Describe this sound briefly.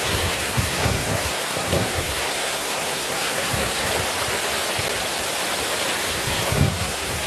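Water cascading down the stone tiers of a stepped fountain into a shallow pool: a steady, unbroken rushing splash.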